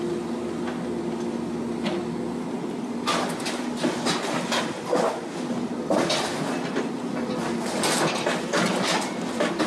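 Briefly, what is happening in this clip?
Komatsu hydraulic excavator's diesel engine running steadily.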